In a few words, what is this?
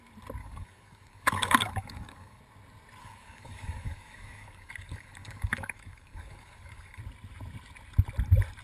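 scuba bubbles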